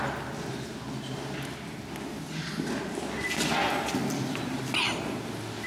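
Room noise of a small standing gathering: shuffling feet and clothing rustle on a hard floor, with a faint murmur and a sharp knock about five seconds in.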